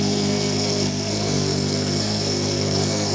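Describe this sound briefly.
A small engine running steadily at one speed, over water rushing down an aluminium sluice box across its riffles and washer mat.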